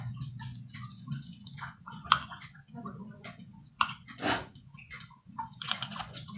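Eating sounds: scattered irregular clicks and scrapes of a metal spoon on a ceramic plate of rice, with a few louder knocks, over a steady low hum.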